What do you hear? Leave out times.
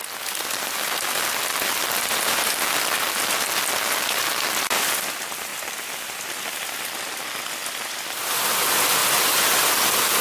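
Cloudburst: heavy rain pouring down as a steady hiss, its loudness stepping up and down a few times.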